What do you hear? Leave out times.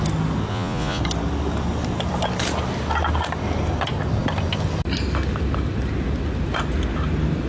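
Metal jar-lifting tongs clinking against glass jars and their tin lids in a pot of boiling water: scattered sharp metallic clinks, a few much louder than the rest, over a steady low background noise.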